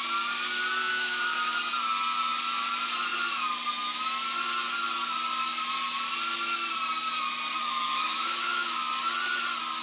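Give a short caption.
Tiny Whoop micro quadcopter's motors and propellers whining in flight, the pitch wavering up and down with the throttle.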